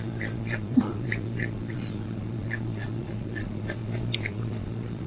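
A small possum chewing its food: faint, crisp little clicks a few times a second over a steady low hum, with one short thump about half a second in.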